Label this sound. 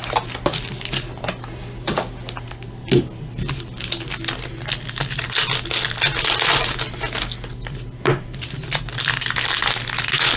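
plastic wrapper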